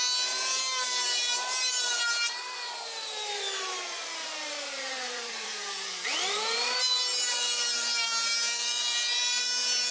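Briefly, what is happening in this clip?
Electric power tool's motor running at full speed with a steady high whine.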